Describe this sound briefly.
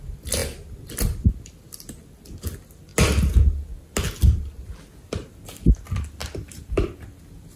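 Hands squeezing soft clay and pressing it into slime, making irregular short sticky clicks and squishes with pauses between them.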